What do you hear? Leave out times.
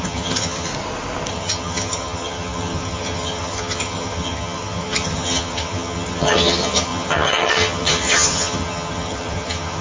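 Plastic LEGO bricks clicking and snapping as pieces are handled and pressed onto a small build, a scatter of sharp separate clicks.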